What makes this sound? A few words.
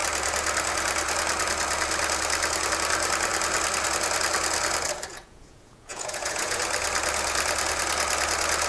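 sewing machine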